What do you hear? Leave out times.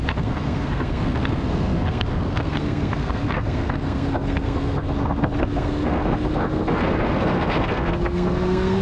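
Kawasaki ZX-9R motorcycle's inline-four engine under way, with wind rushing over the helmet microphone.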